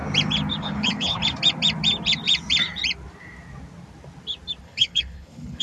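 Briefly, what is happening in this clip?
A newly hatched chick peeping from under a brooding hen.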